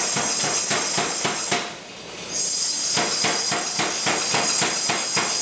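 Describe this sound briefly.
Air-driven power hammer pounding hot steel in fast, even blows.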